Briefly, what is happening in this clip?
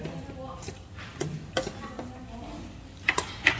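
Restaurant table clatter: scattered sharp clinks of dishes and cutlery over a low murmur of voices.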